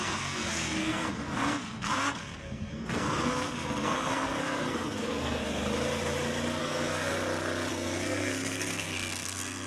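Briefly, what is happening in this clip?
Big lifted Chevy mud truck's engine revving hard under load as the truck churns through a mud pit, its pitch rising and falling with the throttle.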